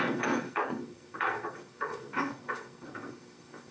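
Light metal clicks and knocks from handling a jaw on a Kurt DL430 vise and turning its screw with a hex key: a string of short clicks, loudest in the first second and thinning out after.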